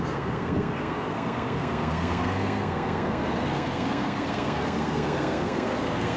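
Steady, loud street traffic noise: road vehicles and trolleybuses running through a junction, with no single sharp event standing out.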